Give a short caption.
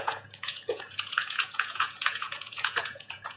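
Liquid sloshing and splashing inside a plastic hair-dye applicator bottle as it is shaken by hand in irregular bursts, mixing the colour with the developer. A steady low hum runs underneath.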